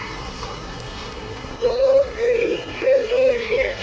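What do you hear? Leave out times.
Birds calling.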